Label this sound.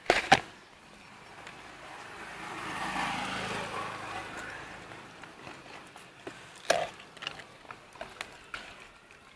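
vehicle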